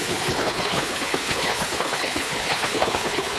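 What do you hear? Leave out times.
Two DE10 diesel-hydraulic locomotives with V12 diesel engines running double-headed, hauling old-type passenger coaches past.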